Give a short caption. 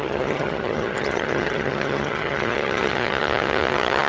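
Steady wind and road rush on a bicycle-mounted action camera's fur-covered microphone. Three passing cars each swell up and fade away.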